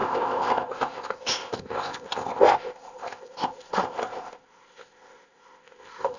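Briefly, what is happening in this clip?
Cordless drill with a wire wheel running on welded steel in two spells.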